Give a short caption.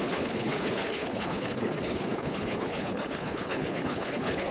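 Steam-hauled passenger train running on the rails: a steady, loud rumble of wheels on track with clickety-clack over the rail joints.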